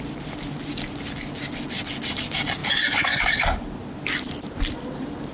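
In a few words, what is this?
knife slicing meat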